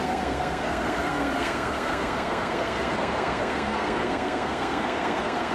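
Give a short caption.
Kintetsu commuter electric train running through the station: a steady rumble of steel wheels on rail with clickety-clack over the joints.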